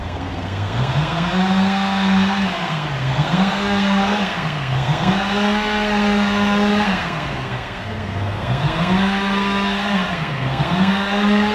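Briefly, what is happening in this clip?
A motor engine revving up and down over and over.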